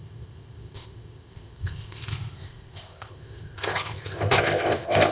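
Handling of a gold-toned beaded chain necklace: a rapid run of small clicks and rattles starts about three seconds in, after near silence.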